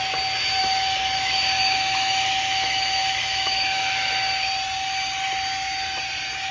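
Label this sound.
vacuum cleaner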